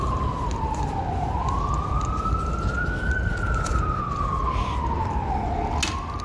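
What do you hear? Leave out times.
A siren wailing.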